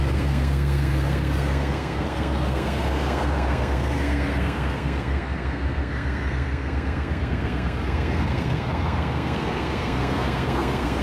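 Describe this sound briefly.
Airbus A320 airliner on final approach: a steady jet rumble with a thin whine that slowly falls in pitch as it passes, over road traffic noise.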